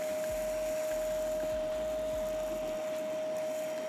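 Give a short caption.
Evotools One Epto 18V cordless wet-dry vacuum running steadily: a constant high motor whine over the rush of air through the hose.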